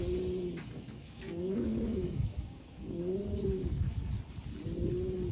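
Racing pigeon cooing: four low, drawn-out coos of about a second each, every one rising then falling in pitch, roughly a second and a half apart.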